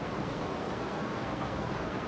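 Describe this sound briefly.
Mountain river rushing over rocks in small rapids into a pool: a steady, even rush of water.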